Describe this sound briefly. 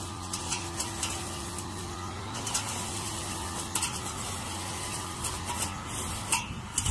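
Backpack brush cutter with a metal blade running steadily while cutting lawn grass, with scattered sharp clicks and ticks throughout.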